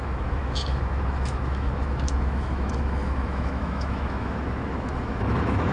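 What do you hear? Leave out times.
Steady low rumble and hiss of an airliner cabin, with a few faint clicks.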